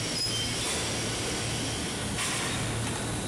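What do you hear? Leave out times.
Loud, steady industrial din of a steel fabrication shop: machinery running with a constant low hum under a broad rumble and hiss.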